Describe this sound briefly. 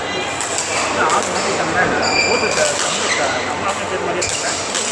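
Busy badminton hall ambience: many players' voices blending into a steady echoing chatter, with frequent sharp racket hits on shuttlecocks and short high squeaks from several courts at once.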